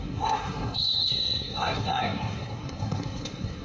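A basketball bouncing on a wooden gym court, with scattered sharp impacts and players' short calls and shouts. A brief high squeak comes about a second in.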